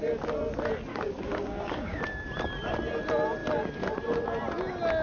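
A running crowd shouting and singing together, with many footfalls and knocks. One high voice holds a long steady note through the second half.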